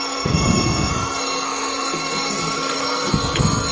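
Kaleido M1 coffee roaster's cooling fan running with a steady, even hum of several constant tones while freshly dropped beans are cooled. A spoon stirring the beans in the cooling tray adds two short bursts of rustling, about half a second in and near the end, and a couple of light clicks.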